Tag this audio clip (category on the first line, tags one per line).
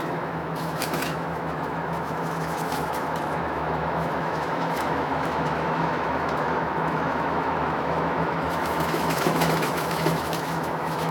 Soundscapes > Urban
birds
wings